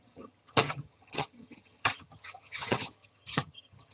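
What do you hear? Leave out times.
A cardboard trading-card box being torn open and its foil-wrapped card packs pulled out and handled.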